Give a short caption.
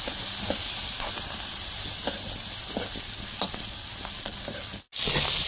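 Pork pieces frying in oil in a metal pan, sizzling steadily while a steel spoon stirs them, scraping and clinking against the pan.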